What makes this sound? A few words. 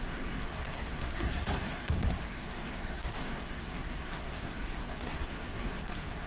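computer keyboard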